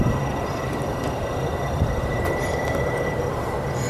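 Steady low background rumble with a faint thin high tone over it, and a single short tap about two seconds in.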